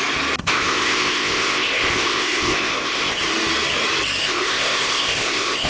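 Electric hand mixer running steadily at speed, its beaters whipping egg whites in a glass bowl; the sound briefly drops out under half a second in.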